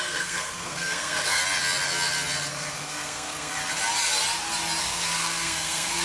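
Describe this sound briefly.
A power tool working on a truck cab's thin sheet steel, running loud and steady with a few brief breaks.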